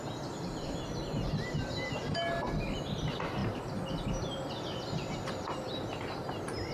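Metal saucepan and serving spoon clinking while beans are dished onto a plate: three sharp knocks a second or two apart, the first the loudest and ringing briefly.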